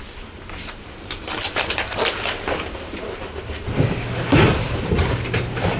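Handling noises in a small room: a run of light rustles and clicks, then a louder knock a little past the middle and one more sharp click near the end.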